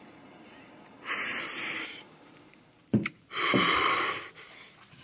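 A man smoking: one drag drawn in as a breathy hiss for about a second, then a second breathy rush about two seconds later as he blows the smoke out, with a couple of small clicks between.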